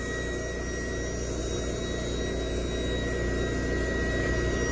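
A small electric pump running steadily, an even whir with a thin high whine, while a kiddie pool is being set up.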